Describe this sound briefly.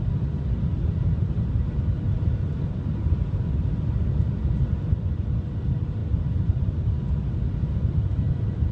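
Cabin noise of the Shanghai Transrapid maglev train in motion: a steady low rumble with a faint steady hum above it.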